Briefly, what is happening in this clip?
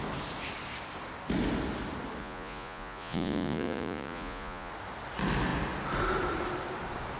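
Bodies hitting tatami mats in breakfalls from throws.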